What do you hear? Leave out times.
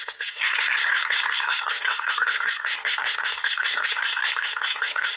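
Trigger spray bottle sprayed in very fast repeated pumps, making a rapid, almost unbroken train of hissing sprays with a few short pauses, recorded close on an earphone microphone.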